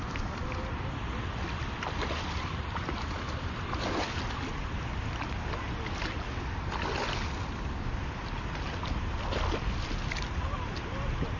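A hooked striped bass splashing and thrashing at the water's surface as it is reeled in, with sharp splashes about 4, 7 and 9 seconds in, over steady wind rumble on the microphone and moving water.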